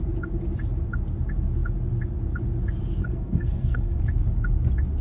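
Car's turn signal clicking in an even tick-tock, about three clicks a second, over the low steady road rumble inside the car's cabin.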